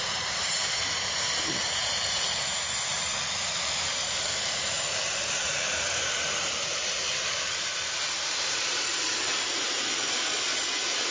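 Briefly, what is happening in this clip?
Small model jet turbine of an RC Vario Lama scale helicopter running with a steady high whine over the noise of its spinning main rotor.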